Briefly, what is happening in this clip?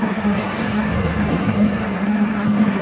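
Class 142 Pacer railbus's underfloor diesel engine running close by.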